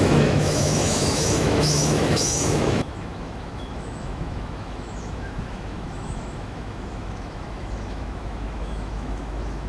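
Freight train's autorack cars rolling past at close range, the wheels squealing over a loud rumble; the sound cuts off abruptly about two and a half seconds in. After that comes a much quieter, steady low rumble from an approaching diesel locomotive, growing a little near the end.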